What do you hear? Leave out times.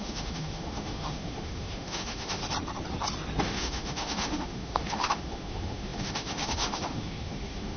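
Kitchen knife slicing a tomato on a glass cutting board.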